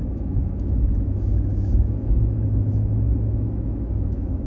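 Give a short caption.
Steady low rumble of a car's engine and tyres on the road, heard from inside the cabin, with a few brief faint hisses.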